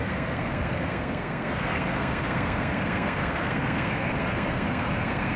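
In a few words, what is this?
waterfall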